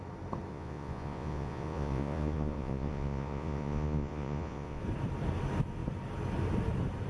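Steady low rumble of an idling vehicle engine, with wind on the microphone.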